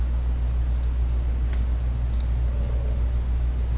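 A few computer mouse clicks, some in quick pairs, as contours are selected in CAM software, over a steady low electrical hum.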